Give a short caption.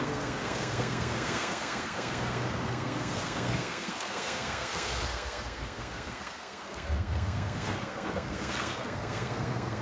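Wind buffeting the microphone and choppy waves rushing and splashing, heard from a small inflatable motorboat. A boat engine hums low underneath, coming and going.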